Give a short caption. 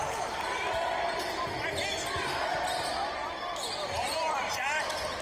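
Basketball game sounds in a gym: a ball dribbling on the hardwood, sneakers squeaking on the court, and steady crowd chatter in a large hall.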